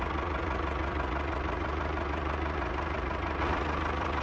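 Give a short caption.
Miniature toy tractor's small motor running with a dense, rattling chug as it drives along, towing a water-tanker trailer. It is heard in two long stretches broken by abrupt cuts, with a high, shrill buzz filling the gaps between them.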